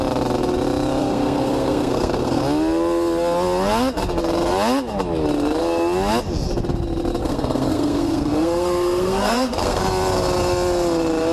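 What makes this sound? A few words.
ATV engine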